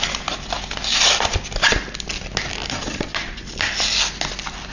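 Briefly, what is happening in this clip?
Cardboard backing of a Pokémon card blister pack being torn and peeled open by hand: crinkling and small clicks, with several short tearing rips.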